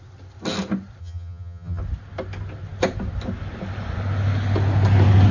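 A ratchet wrench clicking in two short bursts as the bracket bolts are tightened, then a few single clicks. From about halfway through, a motor vehicle grows steadily louder as it approaches and becomes the loudest sound.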